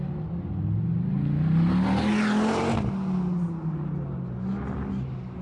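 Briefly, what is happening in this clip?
A car's engine running hard around an autocross course, its pitch rising and falling again and again as it accelerates and lifts through the cone sections.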